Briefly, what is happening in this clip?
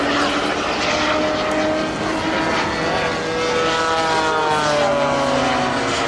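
Radio-controlled scale model A-10 Warthog jet flying past overhead.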